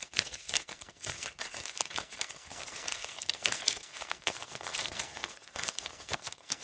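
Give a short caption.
Paper money bills being rustled and handled.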